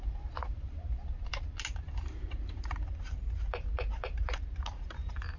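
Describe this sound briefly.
Irregular sharp clicks and taps of fingers handling a small plastic pocket transistor radio and working its side thumbwheel, over a low steady hum.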